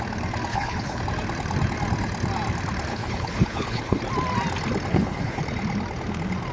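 Vintage Ferguson tractor's engine running steadily under load as it pulls a plough, with wind rumbling on the microphone.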